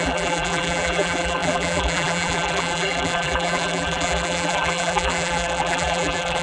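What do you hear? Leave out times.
Freight train's open gondola wagons rolling past at speed: a loud, steady rolling noise of steel wheels on the rails with a high ringing tone over it.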